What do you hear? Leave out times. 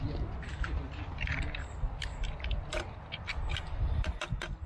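Irregular clatter of mussel shells and a utensil knocking in a cooking pan as the pasta is worked, over a steady low rumble.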